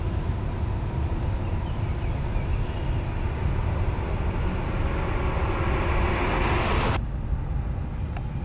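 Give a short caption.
Ram ProMaster City compact van, with its 2.4-litre four-cylinder engine, driving by on a road, with engine and tyre noise swelling as it approaches.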